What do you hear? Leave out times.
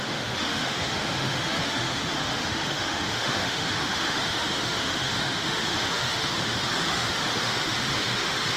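Steady white noise played as a sleep sound.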